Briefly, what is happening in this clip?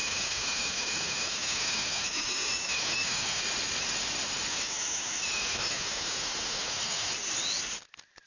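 Sieg X1 mini milling machine end-milling a solid steel block. First a few metal clinks and a knock as the work is handled in the vise.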